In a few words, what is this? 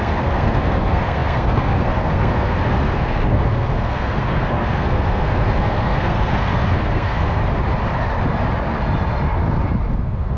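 passing train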